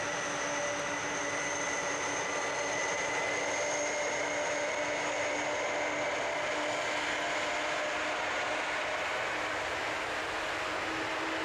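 Boeing 747-400's four jet engines running at taxi power as the jumbo rolls onto the runway: a steady rumble with a whine, its pitch rising slightly near the end.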